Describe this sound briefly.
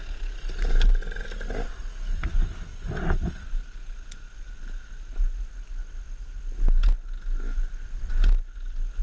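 Dirt bike engine running slowly with a low rumble and several loud thumps.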